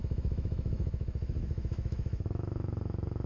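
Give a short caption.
KTM Duke 125's single-cylinder four-stroke engine running as the motorcycle rides in traffic.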